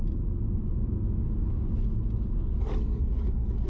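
In-cabin rumble of a BMW E34 525i's straight-six engine and tyres while driving, steady, with a brief click about three seconds in.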